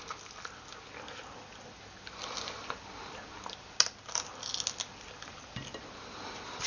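Eating a marinated chicken wing: biting and pulling meat off the bone, then chewing, with scattered small wet mouth clicks. Near the end there is a short, louder breathy hiss.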